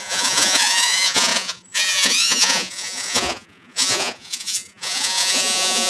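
Yellow cordless driver driving screws through a steel mini-split mounting plate into a wooden panel, in about five short runs, the motor whine rising in pitch as each run spins up.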